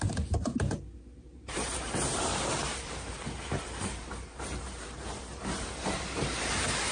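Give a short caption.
Typing on a laptop keyboard.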